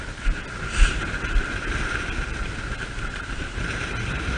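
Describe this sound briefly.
Wind buffeting the microphone over water lapping at the bank.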